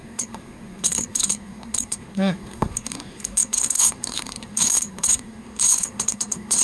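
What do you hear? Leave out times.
CNC handwheel incremental rotary encoder clicking through its detents as it is turned by hand.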